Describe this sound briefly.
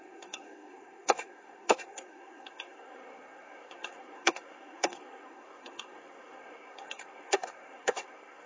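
Sharp separate clicks from a computer mouse and keyboard as points are picked in a drawing program.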